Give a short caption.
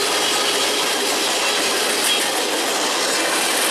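Freight train cars, mostly tank cars and covered hoppers, rolling past, their wheels clacking steadily over the rail.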